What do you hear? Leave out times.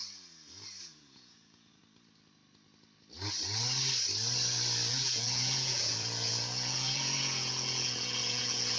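Husqvarna 570 two-stroke chainsaw ripping a log lengthwise into square timber at full throttle, its pitch dipping and recovering over and over as the chain bites into the wood.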